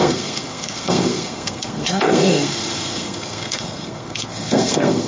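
Metal grill tongs clicking and knocking against the wire grate of a charcoal grill as a steak is lifted and set back down, several separate clacks a second or so apart.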